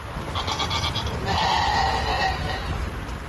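A goat bleating faintly: one drawn-out bleat about one and a half seconds in, with softer short sounds just before it.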